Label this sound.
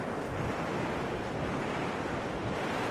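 ocean waves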